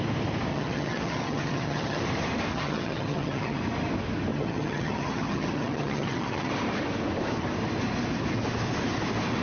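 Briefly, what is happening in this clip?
BNSF intermodal freight train's double-stack well cars and trailer flatcars rolling past close by: steel wheels running on the rails with a loud, steady noise.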